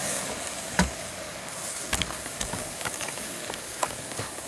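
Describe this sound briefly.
Chicken yakitori skewers, just coated in tare, sizzling over glowing charcoal on a small mesh grill.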